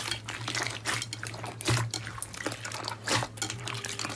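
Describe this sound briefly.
Hands squeezing and kneading a bowl of thick green slime mixed with foam beads: dense, irregular wet crackling and squelching pops.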